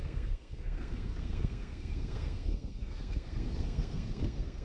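Wind buffeting the microphone over the rumble and irregular clatter of a mountain bike descending a rough trail.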